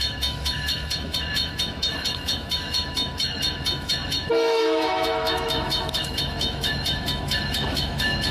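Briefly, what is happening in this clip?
A diesel locomotive approaches a level crossing, its engine rumble growing, while the crossing bell rings with fast even strokes. The locomotive's air horn sounds a chord of several notes.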